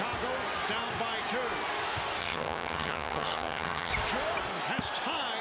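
Basketball arena crowd noise during live play, with raised voices rising and falling through it and a ball bouncing on the hardwood court.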